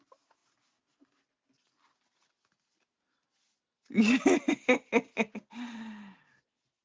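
A woman laughing: a quick run of short laughs about four seconds in, ending in one drawn-out note. Before it, only a few faint paper clicks.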